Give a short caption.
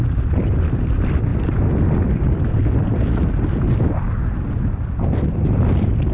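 Mountain bike riding over a stony, cobbled track, its tyres rumbling and rattling on the stones under heavy wind noise on the microphone.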